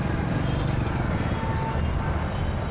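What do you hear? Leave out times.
Road traffic running steadily, with short vehicle horn toots.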